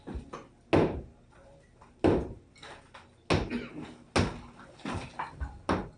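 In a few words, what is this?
sledgehammer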